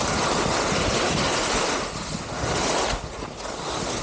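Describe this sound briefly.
Touring skis hissing and scraping over snow on a descent, mixed with wind rushing over the microphone.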